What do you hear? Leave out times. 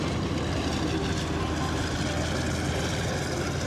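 Diesel-hauled heritage passenger train rolling past.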